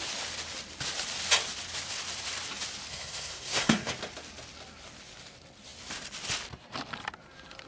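Thin clear plastic bag rustling and crinkling as it is handled, with sharper crackles about a second in and again about three and a half seconds in, quieter near the end.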